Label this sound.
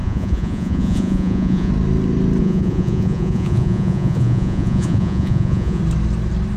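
car interior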